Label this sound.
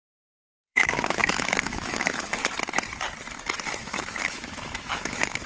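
ice skates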